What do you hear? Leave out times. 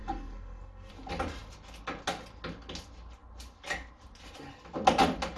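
Rust-rotted steel front wing of a Mk2 Ford Escort being pulled and flexed by hand, its sheet metal giving irregular creaks, scrapes and knocks.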